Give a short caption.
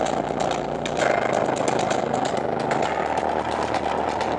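Unmounted Ssangyong Rexton factory door speakers playing a bass test.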